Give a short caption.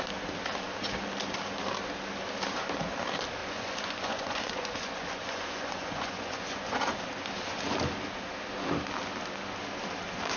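Manual staple gun snapping at irregular intervals as the paper flange of kraft-faced fiberglass batt insulation is stapled to wooden floor joists, with the paper crinkling between shots. A box fan hums steadily underneath.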